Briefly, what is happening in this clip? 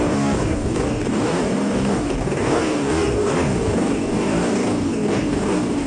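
Dirt bike engine heard close up from the rider's helmet camera.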